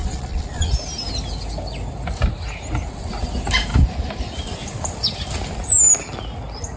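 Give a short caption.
Starlings calling.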